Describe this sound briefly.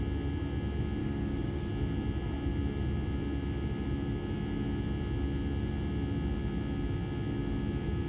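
Cabin noise of an Airbus A320-214 with CFM56 jet engines, heard from a window seat over the wing while climbing out.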